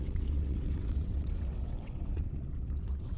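Steady low engine rumble from the fishing boat, with a faint hiss over it.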